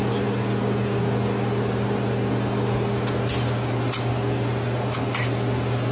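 Steady low mechanical hum, a few fixed tones held without change, with several short sharp clicks around the middle.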